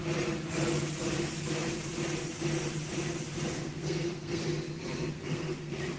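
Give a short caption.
A narrow-gauge steam locomotive standing in steam.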